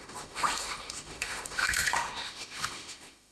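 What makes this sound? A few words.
stirring saucepan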